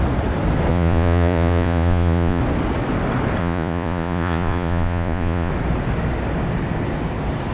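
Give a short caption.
Road traffic at a city junction.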